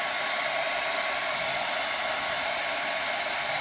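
Handheld dryer blowing steadily on high to dry wet chalk paste, an airy rush with a steady whine over it. Near the end it is switched off, and the whine drops in pitch as the motor winds down.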